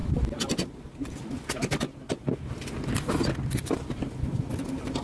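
Spiny lobster shell cracking and snapping as it is pried apart by hand: a string of sharp cracks in several clusters.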